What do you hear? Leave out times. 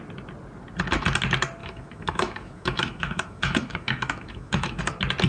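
Typing on a computer keyboard: rapid runs of key clicks broken by short pauses.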